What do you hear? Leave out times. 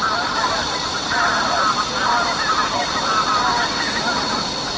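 A flock of wild geese honking in a dense, overlapping chorus of many short calls, with no pause: Middendorff's bean geese (Anser fabalis middendorfi), with greater white-fronted geese among the callers.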